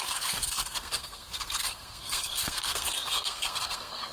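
Hand tools and metal parts clinking, knocking and scraping in irregular sharp clicks as work goes on at a motorcycle's chain tensioner.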